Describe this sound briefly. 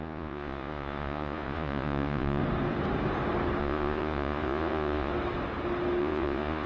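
Jet engines of a British Airways Boeing 777 passing on the ground, a steady engine noise with a held low hum.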